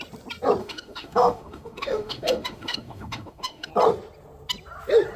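A flock of free-ranging chickens clucking: short separate clucks and squawks, scattered irregularly.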